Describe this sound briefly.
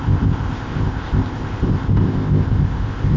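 Steady low rumbling wind noise on the microphone, with a few faint clicks.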